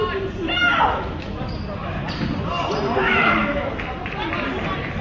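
Voices calling and chattering in a large reverberant sports hall, loudest about half a second in and again around the middle, with a few dull thuds like footsteps on the fencing piste.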